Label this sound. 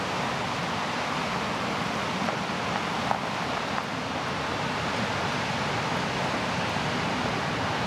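ocean surf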